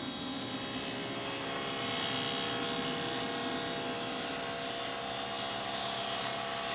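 Table saw with a 3/4-inch stacked dado blade cutting a wide, deep dado in dense oak fed slowly along the fence: a steady running whine that grows louder and brighter about two seconds in and then holds.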